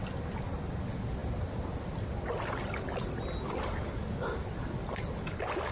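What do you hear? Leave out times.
Insects chirring steadily at a high pitch over a quiet background, with about eight brief soft swishes scattered through.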